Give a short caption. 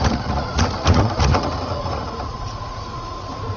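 Radio-controlled model Mercedes driving with the camera on board.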